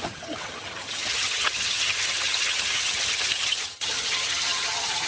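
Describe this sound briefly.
Food frying in hot oil.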